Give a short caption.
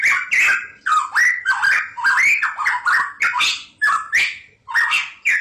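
Cucak emas Papua songbird singing.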